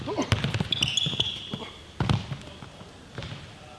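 A basketball dribbled on a hardwood gym floor, a few sharp separate bounces, with a short high squeak about a second in.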